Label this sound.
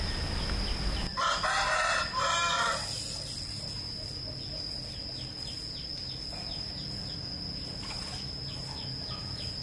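rooster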